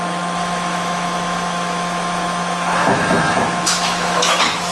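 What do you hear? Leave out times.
Mori Seiki NVX5080 CNC vertical machining center running with a steady hum.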